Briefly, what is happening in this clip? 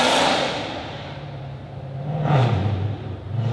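Mercedes-AMG C63 coupé's V8 accelerating away hard, its note dropping and climbing again through gear changes.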